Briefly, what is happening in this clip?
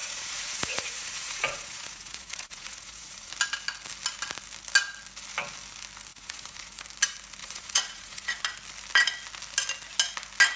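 Rice sizzling as it stir-fries in a wok, with a metal spatula scraping and clinking against the pan as it tosses the rice. Sharp clanks come now and then.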